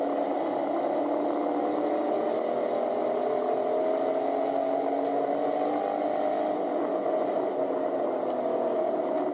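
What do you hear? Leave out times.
Pure stock race car's engine heard from inside the cockpit, rising and falling in pitch as it accelerates and backs off.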